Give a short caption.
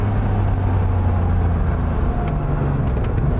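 Porsche 911 flat-six engine running under way with tyre and road noise, heard from inside the cabin. The engine note rises and falls in pitch as the car drives on.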